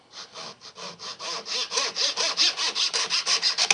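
Fine-toothed hand saw cutting across a thin wooden strip, rapid short back-and-forth strokes, about five a second, starting about half a second in and stopping just before the end.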